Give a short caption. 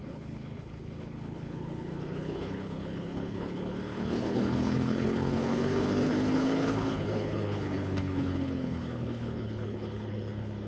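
Honda Africa Twin's parallel-twin engine running under way, recorded close to the engine.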